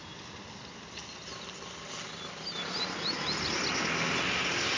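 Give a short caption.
A motor vehicle passes by.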